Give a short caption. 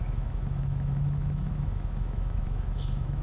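Bass-heavy low tones played loud through a Dayton Audio ND105 4-ohm driver from a PAM8403 mini amplifier with bass boost: a buzzy, rumbling sound.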